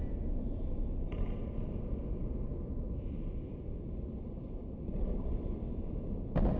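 Steady low rumbling background noise, with a short knock just over a second in and a louder thump near the end.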